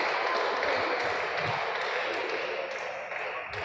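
Steady murmur of a crowd of voices in a sports hall, with a few faint taps.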